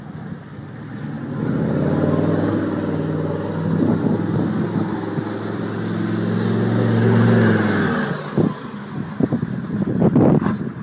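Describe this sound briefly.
Old lifted Chevrolet SUV's engine revving hard as it slides through mud.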